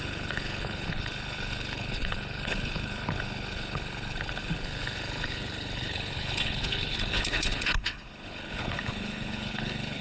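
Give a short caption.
A small petrol engine runs steadily.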